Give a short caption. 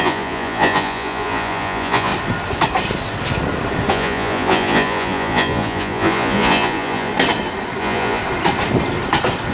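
Passenger train cars rolling past close by, their wheels clicking and clacking over rail joints.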